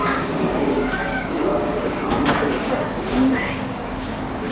Köln, tram - Köln, subway
Subway ride from station Hans-Böckler-Platz to station Venloer Str./Gürtel
Tram ride from station Eifelstrasse to station Rudolfplatz. Tram changes to subway after 2 station.
Recorded july 4th, 2008.
project: "hasenbrot - a private sound diary"